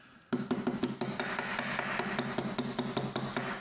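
Elk hair being evened in a hair stacker, the stacker tapped rapidly against the tying bench: a quick, steady run of sharp taps starting about half a second in and stopping just before the end, with the bench ringing under them.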